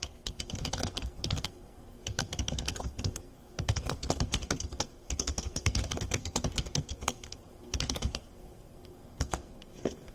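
Typing on a computer keyboard, in several bursts of quick keystrokes with short pauses between them. A few last keystrokes come near the end.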